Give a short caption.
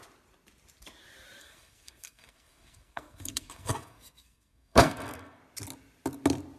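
Repeated hard blows of metal hand tools, first a crowbar and later a monkey wrench, smashing an old smartphone with a cracked glass screen. The strikes are sharp clacks that come in irregular runs of two or three.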